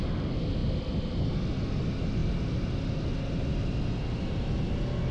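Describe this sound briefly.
Kitfox light aircraft's engine and propeller droning steadily on final approach over wind noise.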